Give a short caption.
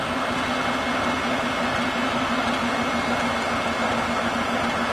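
Freight train wagons rolling past at a steady pace: a continuous noise of wheels on rails with several steady held tones over it.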